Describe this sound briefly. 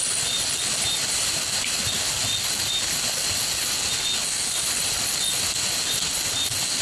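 Burning wood logs crackling, with frequent small, sharp pops over a steady hiss.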